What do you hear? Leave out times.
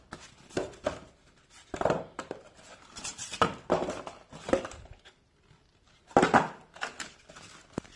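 Paper and cardboard packaging being handled: a cardboard box and a folded paper instruction booklet crinkling and rustling in irregular bursts.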